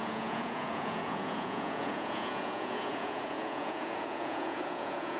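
A pack of dirt-track stock cars racing, their engines blending into one loud, steady din.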